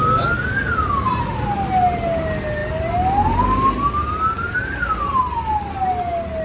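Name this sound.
siren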